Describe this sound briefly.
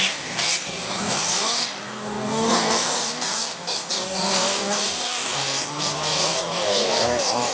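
Several 1/5-scale RC cars' small two-stroke petrol engines buzzing as they race, their pitch rising and falling over and over with the throttle, the engines overlapping.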